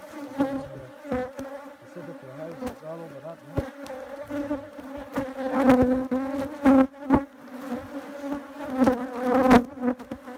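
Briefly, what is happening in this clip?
Honeybees buzzing around an open hive, a steady many-voiced hum that swells and fades, with a few sharp knocks from the hive boxes being handled.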